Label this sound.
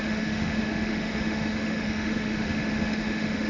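ducted fan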